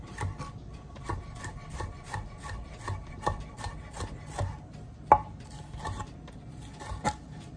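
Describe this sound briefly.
Chef's knife slicing a red bell pepper into strips on a wooden cutting board.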